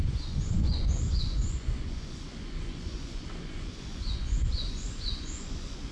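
A cat purring with a low, uneven rumble as its throat is stroked, with a bird calling in the background in two bursts of three quick chirps.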